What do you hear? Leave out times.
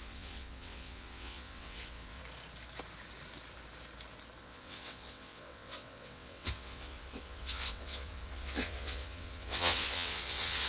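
Dry bamboo leaves and stalks rustling and crackling.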